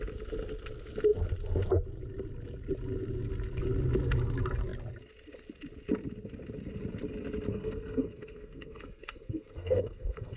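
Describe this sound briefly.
Underwater water noise during a freedive: gurgling water with a steady hum.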